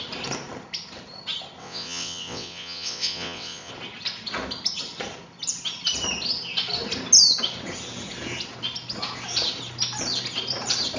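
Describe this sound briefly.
Star finches chirping: many short, high calls overlapping the whole time, with scattered light taps.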